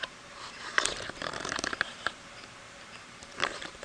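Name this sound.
clicks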